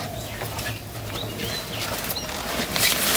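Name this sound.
cow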